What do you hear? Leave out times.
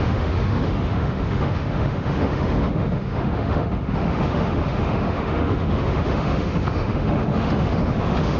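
Motorcycle being ridden at a steady pace: steady wind rush on the microphone over the engine's even drone.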